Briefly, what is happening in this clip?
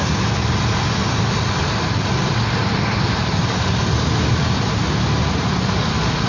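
Steady street traffic noise with a low drone of vehicle engines as motorcycles ride past.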